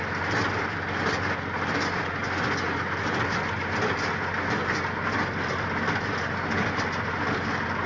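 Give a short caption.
Deutz-Fahr HD 490 small square baler running steadily as its pickup reel lifts hay from the windrow, a continuous loud mechanical noise mixed with the tractor that tows it.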